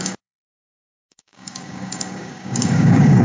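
Computer mouse clicking a few times, short sharp clicks in near silence, with a soft low rustle-like noise for about a second near the end.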